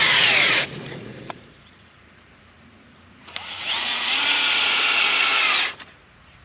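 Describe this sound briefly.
Cordless drill driving screw-in electric-fence insulators into wooden fence posts.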